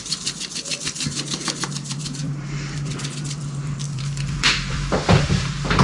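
Spice grinder being twisted over salad bowls, a fast run of fine clicks as seasoning is ground onto the vegetables. It is followed by a sharp click and a couple of dull knocks near the end.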